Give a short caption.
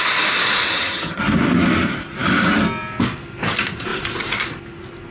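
Homemade table saw with an angle grinder driving its blade, ripping a thick wooden board lengthwise.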